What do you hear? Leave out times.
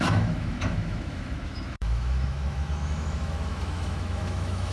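Heavy diesel construction machinery running, its engine note shifting under work.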